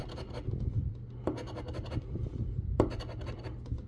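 Large metal coin scraping the scratch-off coating from a lottery ticket in rapid short strokes, with a few louder strokes about every second and a half.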